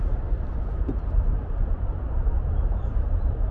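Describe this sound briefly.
Outdoor ambience of a steady low rumble.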